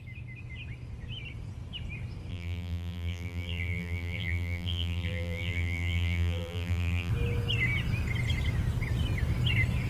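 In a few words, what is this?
birds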